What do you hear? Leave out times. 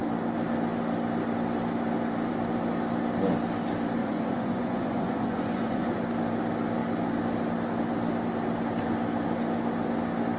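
Steady hum of a window-type air conditioner running, with a constant low tone and its overtones over an even whir.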